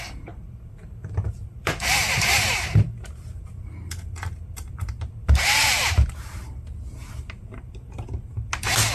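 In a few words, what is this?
electric screwdriver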